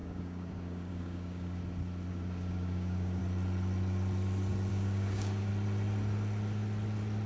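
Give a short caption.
Six-cylinder 2-litre Triumph Vitesse engine of a Marlin Roadster kit car, heard from the open cockpit, pulling on the move.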